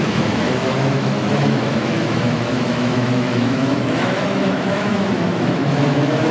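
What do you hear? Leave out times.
Several demolition-derby compact cars' engines revving and running at once. Their pitches keep rising and falling over one another.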